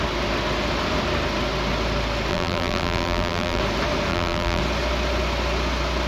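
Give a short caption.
Car engine idling steadily at about 900 RPM, its two-barrel carburetor's idle mixture just set for maximum manifold vacuum (about 20 inHg).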